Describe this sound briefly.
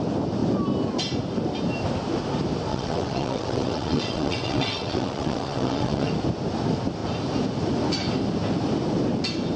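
Paddle steamer under way: a loud, steady churning noise from its paddle wheels and engine, with a few faint sharp knocks.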